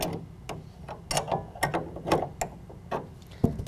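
A hand wrench working the bolt of a tonneau cover rail clamp, making a string of irregular metallic clicks and scrapes as the clamp is snugged up against the truck bed rail.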